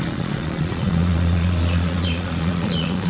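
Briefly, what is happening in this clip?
Steady high-pitched insect chirring from crickets or cicadas.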